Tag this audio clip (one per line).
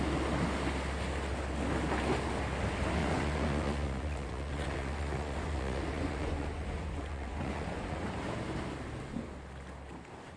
Rocks
Wall
Adriatic
Waves
Ocean
Beach
Splash
Sea